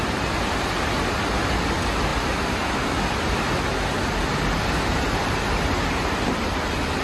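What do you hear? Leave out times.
Floodwater rushing through a swollen stream channel in heavy rain: a loud, steady rush of water.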